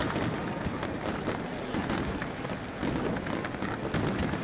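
Fireworks display at full barrage: many shell bursts and crackles overlapping in a dense, continuous rapid clatter, easing slightly midway before picking up again.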